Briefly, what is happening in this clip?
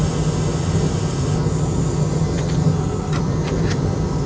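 Steady low hum and rumble of a fan-driven bench machine.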